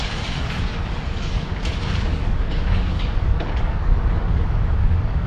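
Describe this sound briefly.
Demolition machinery at work: a heavy diesel excavator engine running with a steady low rumble.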